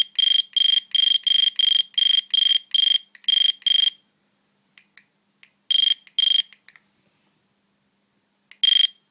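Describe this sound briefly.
Datalogic PD9530-DPM handheld barcode scanner giving short, high good-read beeps as it decodes codes on the labels.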